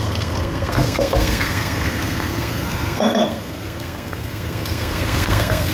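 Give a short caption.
Raw chicken pieces sizzling as they brown in hot oil in a non-stick wok, with a wooden spatula stirring and scraping against the pan. A steady frying hiss runs under scattered clicks.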